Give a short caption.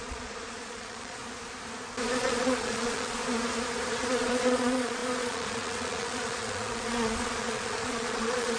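Honey bees buzzing in flight as a steady, pitched hum.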